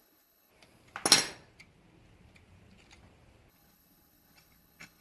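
An adjustable wrench set down on metal with a single sharp clank that rings briefly, about half a second in. Afterwards only faint light clicks as a pipe plug is turned by hand into an oil port of the engine block.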